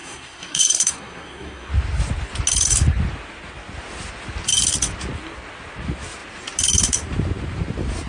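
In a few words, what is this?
ratchet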